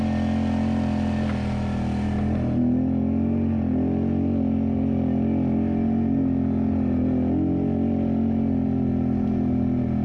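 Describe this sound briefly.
Off-road vehicle engine running steadily while riding.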